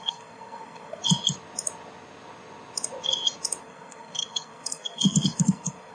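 Computer mouse clicking in short clusters, with a quicker, louder run of clicks near the end.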